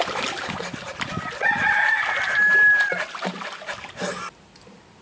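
Water splashing as a swimmer thrashes in a pool, then a rooster crows once, about a second and a half long, the loudest sound here. The sound drops away abruptly a little over a second later.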